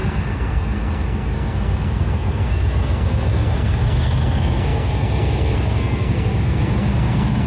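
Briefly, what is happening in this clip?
Heavy decorated box truck's diesel engine running as it pulls away.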